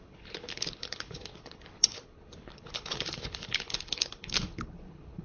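Plastic snack pouch of freeze-dried candy crinkling and crackling as it is handled, irregular and uneven, with one sharp click about two seconds in.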